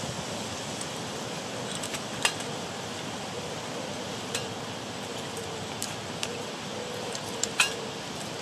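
Sticks being fed into a small folding metal wood-burning twig stove with a fire going in it: a few sharp clicks and light knocks of wood on the metal and in the fire, over a faint steady background.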